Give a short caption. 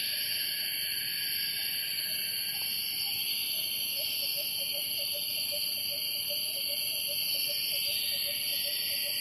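Rainforest insect chorus: a steady, layered high-pitched drone of insects and cicadas.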